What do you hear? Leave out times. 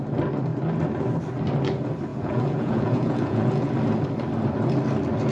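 Plastic hand-cranked yarn ball winder being cranked steadily, a continuous whirring as yarn winds onto its spindle.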